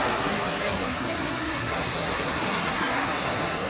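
Steady outdoor rumble with a faint engine hum running through it, no single event standing out.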